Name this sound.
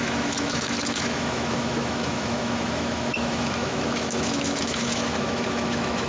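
spray bottle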